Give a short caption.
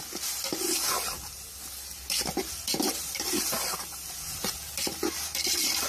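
Metal ladle scraping and knocking irregularly against a metal pot while stirring brinjal pieces frying in oil, over a steady sizzle. Sautéing with a splash of water added to keep it from sticking.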